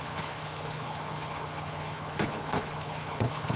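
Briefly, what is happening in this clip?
Cardboard product boxes being handled on a table.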